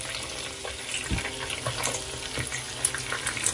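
Sauce of gochujang and freshly added chicken stock sizzling softly in a hot pan, with a few light clicks of a utensil against the pan.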